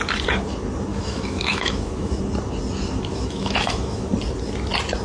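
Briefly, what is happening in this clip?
A Rottweiler's mouth.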